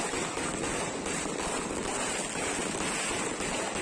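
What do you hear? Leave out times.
Dense barrage of fireworks and firecrackers going off, many crackling pops and bursts overlapping without a break.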